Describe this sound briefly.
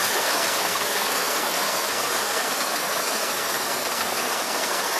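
Rice combine harvester running steadily: a loud, even mechanical noise from the engine and machinery.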